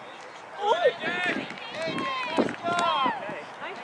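Distant, high-pitched voices shouting and calling out across a soccer field: several overlapping calls that rise and fall in pitch, starting about a second in.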